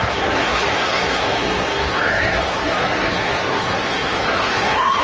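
Ocean surf washing onto a beach, a steady rushing wash of waves, with faint distant voices and one drawn-out call near the end.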